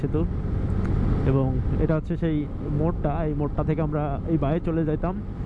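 A man talking over the steady low rumble of a moving motorcycle.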